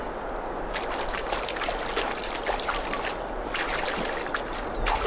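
A hooked brown trout splashing at the surface of the water as it is played on a spinning rod, in irregular splashes, over the steady rush of the river current.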